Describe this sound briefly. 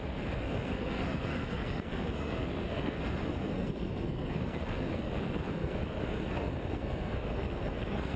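BMW F650GS motorcycle riding at road speed: steady wind rush on the camera microphone over the running engine.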